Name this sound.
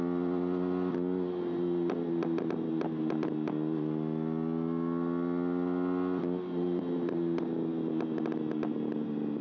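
motorcycle exhaust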